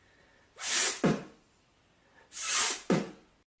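A man sneezing twice, about two seconds apart, each a breathy build-up ending in a sharp burst.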